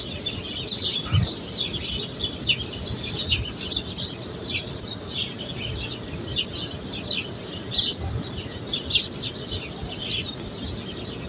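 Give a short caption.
Many small birds chirping continuously in a dense, overlapping chatter.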